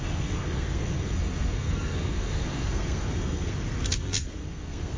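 Steady low rumble, with two sharp clicks about a fifth of a second apart about three and a half seconds in as a pistol is handled.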